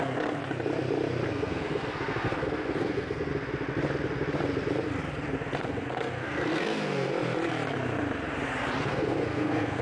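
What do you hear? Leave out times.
Motorcycle engine running under way, with wind rushing over the microphone.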